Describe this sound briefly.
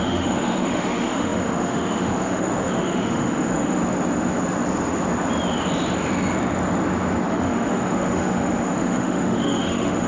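Steady, high-pitched drone of insects in late-summer woods.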